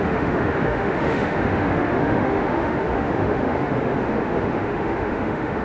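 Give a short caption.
Street traffic and idling vehicle engines: a continuous rumble of road noise.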